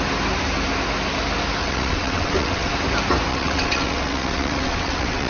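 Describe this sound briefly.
Water well drilling rig's engine running steadily with a low, even hum.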